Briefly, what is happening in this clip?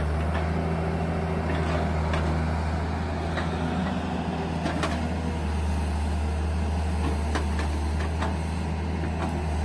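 Caterpillar E120 hydraulic excavator's diesel engine running steadily. Later on it is joined by a run of sharp knocks and clatter as the bucket works the soil and rocks.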